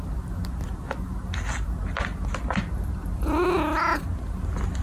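A cat shifting about inside a small plastic basket, with a few sharp light clicks and scrapes, then one short wavering meow about three and a half seconds in.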